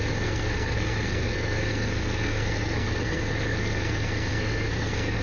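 Pressure washer's engine running steadily, with the hiss of water jets from a rotary surface cleaner being worked over wet block paving.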